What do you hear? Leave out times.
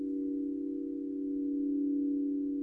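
Several crystal singing bowls ringing together in long, overlapping sustained notes.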